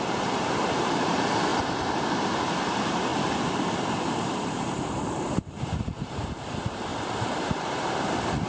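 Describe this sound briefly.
Ocean surf: small waves breaking and washing up a sandy beach.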